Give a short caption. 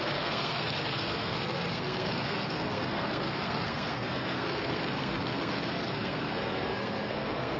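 Motor vehicle engines running continuously at a steady loud level, their pitch wavering up and down slightly, under a constant noisy wash of sound.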